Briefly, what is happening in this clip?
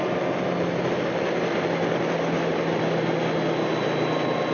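Honda Gold Wing GL1800's flat-six engine running at a steady cruise under a constant rush of wind and road noise, heard from a camera on the moving motorcycle. The engine's pitch drifts slowly up and down as the road speed changes.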